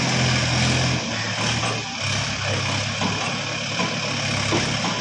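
Mahindra 585 DI XP Plus tractor's four-cylinder diesel engine running under load as it pulls a trolley fully loaded with bricks; the engine note drops about half a second in and picks up again a second later.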